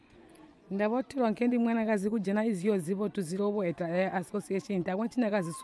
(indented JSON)
{
  "title": "Sebungwe River Mouth, Binga, Zimbabwe - Now we will speak for ourselves...",
  "date": "2016-05-24 15:30:00",
  "description": "The day at Sebungwe River Mouth Primary School also saw the election of a new Association. Representatives from three of Zubo Trust’s Women’s projects were coming together for an induction on the importance of such an association delivered by members of the Ministry of Women Affairs, Binga office. The training concluded with the election of the new Association’s board. The participating women were from the Bbindawuko Cooperative, the Siachilaba Fish Market Association and the Tuligwasye Women. The new Association will now represent the women’s concerns on district level – meaning in an environment, which up to now was dominated by men.\nHere, a statement of the just elected chairlady of the new Association, Grace Mudimba member of the Tuligwasye Women.",
  "latitude": "-17.75",
  "longitude": "27.23",
  "altitude": "502",
  "timezone": "Africa/Harare"
}